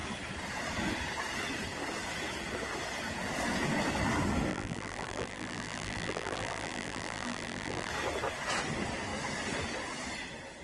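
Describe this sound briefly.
Freight train of bogie hopper wagons passing through at speed.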